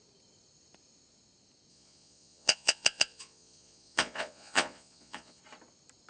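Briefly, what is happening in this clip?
Crickets chirping steadily through the night, with scattered sharp clinks and knocks of utensils against dishes.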